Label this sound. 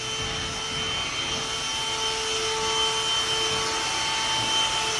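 electric motor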